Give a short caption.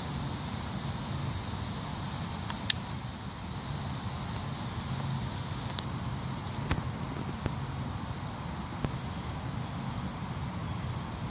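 Chorus of late-summer insects shrilling steadily in one high-pitched, unbroken band, with a few faint clicks here and there.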